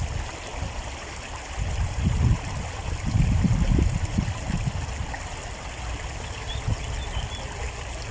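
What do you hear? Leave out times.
Running water, a river and a shallow trickle over stones, making a steady faint rushing.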